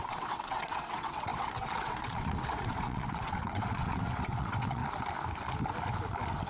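Many horses' hooves clip-clopping at a walk on a paved road, a dense run of overlapping hoof strikes. A low rumble swells from about two seconds in.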